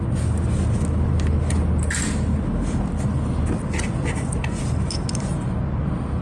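Small clicks and taps of hard plastic scale-model kit parts being handled and pressed together, with one sharper click about two seconds in, over a steady low hum.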